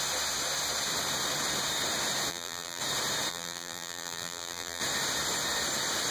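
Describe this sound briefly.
Hand-held rock drills boring bolt holes into a mine roof, a loud steady hiss.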